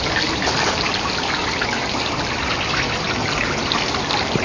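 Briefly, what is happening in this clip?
Garden water feature trickling steadily, with a few sharp ticks now and then.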